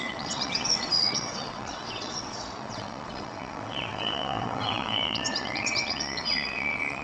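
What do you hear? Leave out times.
European goldfinch singing.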